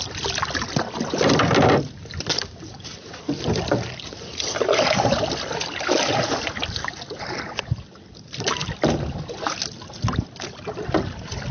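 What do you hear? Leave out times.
Sea water lapping and slapping against the hull and outrigger of a small outrigger boat drifting at sea. It comes in irregular, uneven surges.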